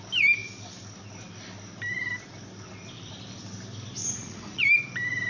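Olive-winged bulbul (kapas tembak) calling: two loud, sharp notes, each sliding quickly downward, about four and a half seconds apart, with shorter flat whistled notes between and after them, over a low steady hum.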